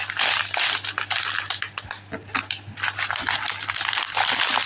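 Clear plastic bags of diamond-painting drills crinkling as they are handled and shuffled, with a brief lull about two seconds in.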